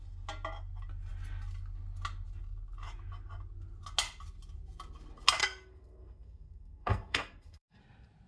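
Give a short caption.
Small plastic and metal wiring parts handled by hand: crimp spade connectors pushed onto terminals and hardware picked up, giving scattered light clicks and clinks.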